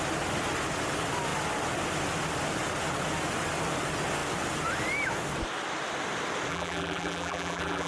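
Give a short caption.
A steady rushing noise like running water.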